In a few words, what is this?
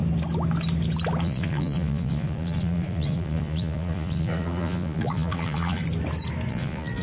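duckling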